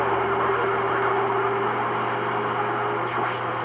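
CB radio receiving on channel 28 between transmissions: static hiss with a steady heterodyne whistle that shifts slightly higher in pitch about three seconds in, over a low hum.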